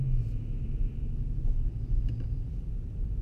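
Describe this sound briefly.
Engine and road noise inside a pickup truck's cab while driving.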